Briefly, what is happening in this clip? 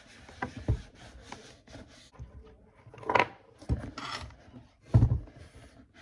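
Foam sponge rubbing balm into a black leather Dr. Martens boot, a soft scratchy scrubbing, with several short knocks as the boot and tin are handled.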